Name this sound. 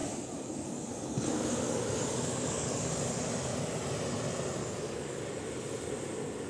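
balloon burner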